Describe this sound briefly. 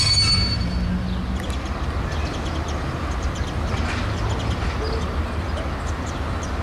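Train wheels squealing against the rails.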